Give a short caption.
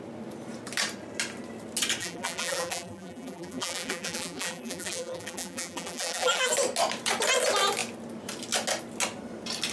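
Silver duct tape pulled off the roll and torn in a string of short, crackling rips.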